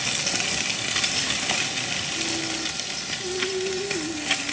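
Small plastic kick-scooter wheels rolling over asphalt, an even rolling rumble with a few light ticks. A faint wavering tone comes in about halfway through.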